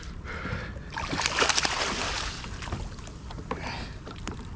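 Water splashing as a hooked gummy shark thrashes at the side of a small boat while it is landed, heaviest from about one to two and a half seconds in, over a steady rumble of wind on the microphone.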